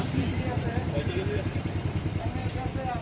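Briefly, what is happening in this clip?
A vehicle engine running steadily nearby, a low rumble. Indistinct voices talk over it.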